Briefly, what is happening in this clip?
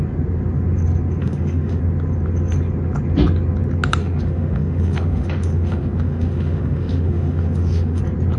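A cat crunching dry kibble from a bowl, with small, irregular crunches and clicks. A steady low hum runs underneath.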